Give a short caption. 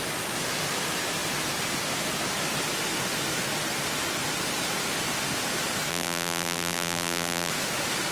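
Waterfall cascading over rocks in full rainy-season flow: a steady, even rush of water.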